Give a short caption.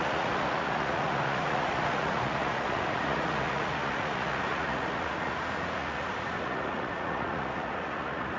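Twin jet engines of an Airbus A319 at takeoff climb power, a steady roar with a faint whine on top as the airliner climbs away.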